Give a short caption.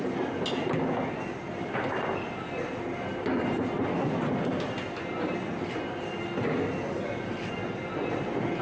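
Rosengart foosball table in fast play: the ball and plastic players knocking and clacking at irregular moments over a steady rattle of the rods.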